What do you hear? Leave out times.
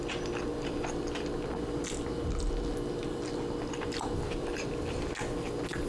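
A person chewing a soft beef-tongue taco close to the microphone: many small wet clicks and smacks of the mouth, over a steady low hum.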